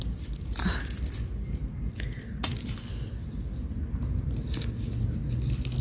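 Dry, spiky hazelnut husks and dead leaves crackling and rustling faintly as a hand handles and picks through them on the ground, with a few light clicks.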